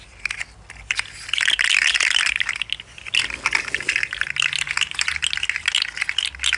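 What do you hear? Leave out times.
Articulated plastic fidget slug toys clacking and rattling as their jointed segments are flexed and wiggled by hand.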